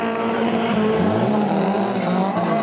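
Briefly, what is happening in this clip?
Drift car engines held at high revs with tyres squealing and skidding.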